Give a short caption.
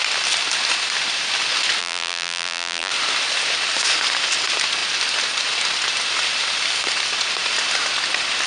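Steady rain with scattered louder drips.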